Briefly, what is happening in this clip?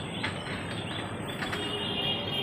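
Outdoor ambience.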